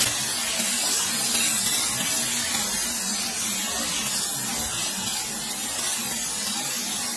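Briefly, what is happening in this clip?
Steady hissing and sizzling from a wok on a high gas flame as flames flare up out of the pan, with a steady low hum underneath.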